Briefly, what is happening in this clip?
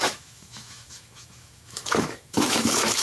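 Paper and cardboard rustling and crinkling as a Burmese cat pokes about an opened box of cat toys and packing, in several irregular bursts with quiet gaps between.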